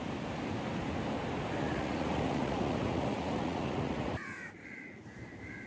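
A loud, steady rush of beach wind and surf on the microphone, which stops abruptly about four seconds in. Crows then caw several times, in short repeated calls.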